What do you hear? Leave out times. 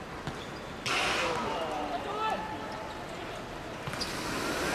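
Traffic noise.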